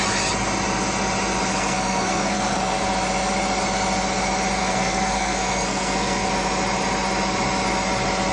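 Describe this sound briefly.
Vacuum motor of a carpet-cleaning machine running steadily with a whine.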